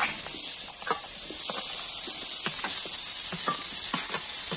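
Boiled potatoes being tipped and scraped from a steel bowl into a kadai of frying onion-tomato masala: a steady high sizzle with irregular soft taps and scrapes of metal on metal.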